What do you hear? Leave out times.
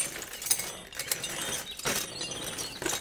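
Small metal hitch hook clinking against a toy tractor's drawbar as it is hooked on.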